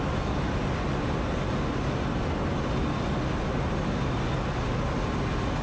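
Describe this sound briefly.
Loud, steady machinery noise in a container ship's engine room, from the main diesel engine and the electric pumps running, with a few faint steady whines above it.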